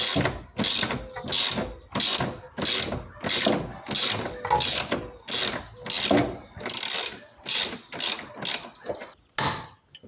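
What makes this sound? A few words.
ratchet wrench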